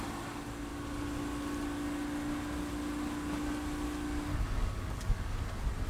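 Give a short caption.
A boat's engine running steadily with a constant hum, over wash and rumble on deck.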